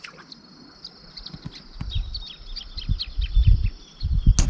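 Small birds chirping in quick, short calls over a steady high-pitched drone, with low thumps of handling noise and one sharp knock near the end.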